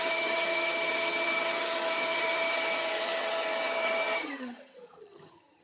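Shop vac running at full speed, a steady motor whine over rushing air, as its hose sucks the leftover grounds out of a coffee grinder's burr chamber. It is switched off a little past four seconds in and the whine falls in pitch as the motor spins down.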